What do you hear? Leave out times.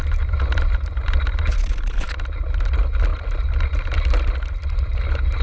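Steady low rumble of travel and wind noise on a camera riding a dog-racing cart in motion.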